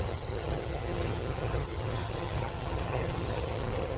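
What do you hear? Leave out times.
Crickets chirping in a steady high trill that swells and fades in uneven pulses.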